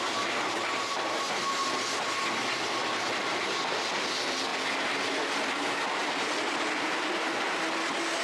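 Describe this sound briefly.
Keihan Railway electric train running at the platform: steel wheels rumbling on the rails under a steady, slowly shifting motor whine.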